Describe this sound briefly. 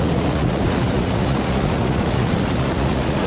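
Airflow of a hang glider in flight buffeting the microphone of a camera mounted on the wing: a loud, steady rush of wind noise, heaviest in the low end.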